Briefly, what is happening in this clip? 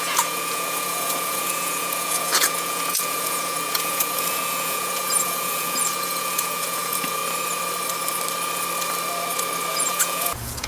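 Small clicks and scrapes of a metal pick on the iPhone XS logic boards and aluminium plate while thermal paste is cleaned off.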